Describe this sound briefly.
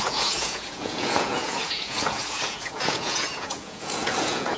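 Chinese cleaver slicing pork on a round wooden chopping board: irregular short cuts and knocks of the blade against the wood, with the blade scraping through the meat.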